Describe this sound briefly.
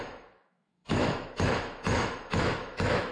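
A 16-ounce claw hammer striking a bearing punch tool, driving a worn 44 mm wheel bearing out of a Polaris RZR's bearing carrier.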